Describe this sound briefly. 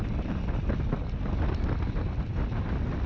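Wind buffeting the microphone of a handlebar-mounted camera on a track bicycle riding fast around a wooden velodrome: a loud, steady rumble of rushing air.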